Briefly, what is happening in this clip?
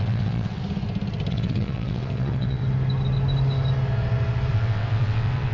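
Tracked Bradley fighting vehicles driving, their diesel engines rising and falling in pitch as they maneuver.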